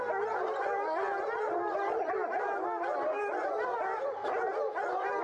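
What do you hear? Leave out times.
A pack of bear-hunting hounds baying and howling together, many voices overlapping without a break.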